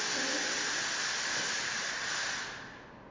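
Fog machine blowing out haze with a steady hiss that dies away about two and a half seconds in.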